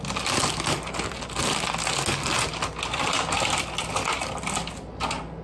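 Rapid crinkling, crackling and clicking of packaging and small items being handled on a kitchen counter, stopping about five and a half seconds in.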